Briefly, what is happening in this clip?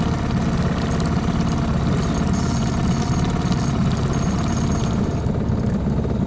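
Boat engine idling: a steady low hum with a few even tones over it.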